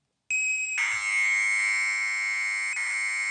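Commodore 64 datasette tape data played back as audio: about half a second in, one steady high tone for half a second, then a dense buzz of many tones until it cuts off suddenly near the end. It is data encoded in sound by audio frequency shift keying, the same technique that makes modems and fax machines sound alike.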